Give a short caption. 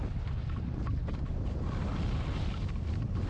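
Skis carving and sliding on snow, a hiss that swells and fades with each turn, over a steady low rumble of wind on the microphone from the skier's speed.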